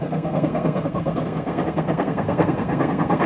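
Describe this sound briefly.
Queensland Rail C17-class 4-8-0 steam locomotive approaching along the line.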